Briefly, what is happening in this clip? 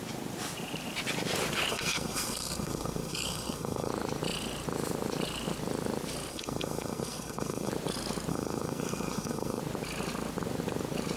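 Orange-and-white cat purring up close, a steady low rhythmic rumble.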